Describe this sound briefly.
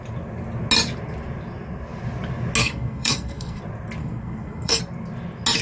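Metal spoon clinking against a ceramic plate while mixing marinade into sliced raw pork: eight sharp clinks at uneven intervals, some in quick pairs.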